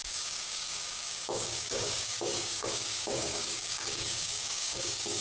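Chopped onions sizzling in hot oil in a black non-stick kadai, being browned. From about a second in, a perforated metal spatula stirs and scrapes against the pan, with sharp clinks about twice a second over the steady sizzle.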